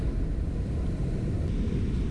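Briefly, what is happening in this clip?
Wind buffeting the microphone as a loud, steady low rumble, with sea surf washing onto the sand beneath it.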